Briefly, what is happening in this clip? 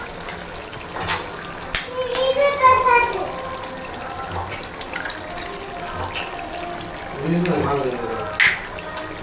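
Mutton frying in an aluminium kadai with a low steady sizzle, a metal fork scraping and clinking against the pan, and sharp taps scattered throughout as eggs are cracked into the pan.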